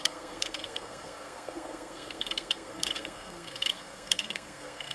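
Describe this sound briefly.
Small 3D-printed resin model of an electric unicycle worked in gloved hands.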